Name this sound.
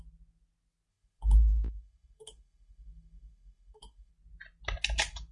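computer mouse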